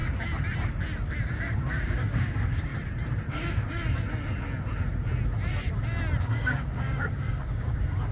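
A large flock of domestic ducks quacking, many calls overlapping into a continuous chatter, with a few louder nearby quacks around four seconds in and again around six to seven seconds in. A steady low rumble lies underneath.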